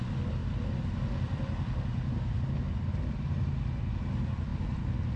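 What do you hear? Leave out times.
ATV engines running with a steady low drone and slight rises and falls in pitch, as a quad works through a deep mud hole.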